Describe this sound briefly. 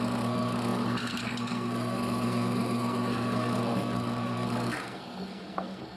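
Drill press running steadily with a 5/16-inch bit, drilling a centre hole through a wooden dowel.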